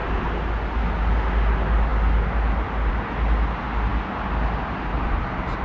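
Steady rushing outdoor noise with a deep, unsteady rumble underneath.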